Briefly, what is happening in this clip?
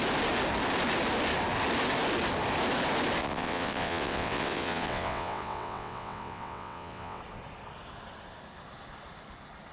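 Express train hauled by a WAP-7 electric locomotive passing close at high speed. A rumble builds as it approaches.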